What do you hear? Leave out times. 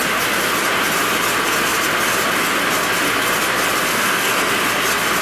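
Engine lathe running as a high-speed-steel tool turns an eccentric diameter on a steel part held offset in a four-jaw chuck. An even running and cutting noise that does not change.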